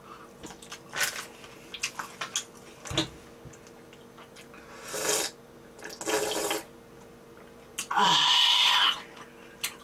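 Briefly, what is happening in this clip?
Close-miked eating sounds: a person chewing cold buckwheat noodles (naengmyeon) and bulgogi, with many small wet mouth clicks.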